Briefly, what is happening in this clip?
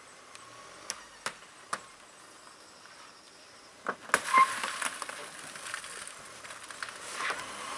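A wild Sri Lankan elephant rummaging at a van's side window with its trunk and head: a few sharp clicks.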